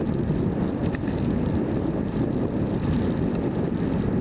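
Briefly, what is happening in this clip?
Wind buffeting the microphone of a camera mounted on a road bicycle moving at speed: a steady, loud, low rumble.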